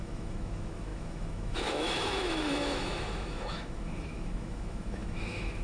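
A woman's breathy voiced exhale about a second in, falling in pitch like a sigh or groan, from someone reading with a grimace. A short sharp click comes near the end.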